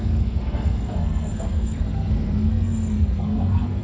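Street ambience dominated by the steady low rumble of road traffic, with an engine hum swelling in the second half, and scattered voices of passers-by mixed in.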